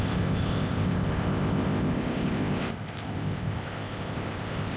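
Roadside traffic noise: a steady rumble of passing vehicles, which drops abruptly to a slightly quieter, similar background about three seconds in.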